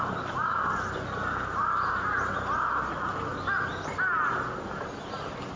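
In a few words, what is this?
crow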